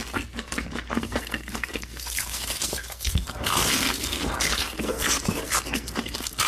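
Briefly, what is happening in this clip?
Close-miked crunching and chewing of crispy fried chicken, with loud crunchy bites in bursts and wet chewing between them.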